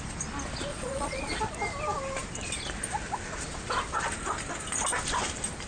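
Hens clucking faintly in a few short calls, followed by rustling and sharp knocks as the phone brushes through fig leaves and branches, the loudest knock a little past halfway.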